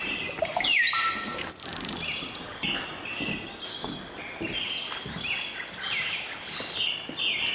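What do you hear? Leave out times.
Forest birds chirping and calling in a busy chorus, over a steady high-pitched tone.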